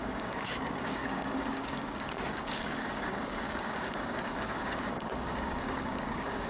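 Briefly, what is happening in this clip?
Brass parts of an antique Kienzle Vienna wall clock being handled: scattered clicks and light metallic knocks at irregular intervals.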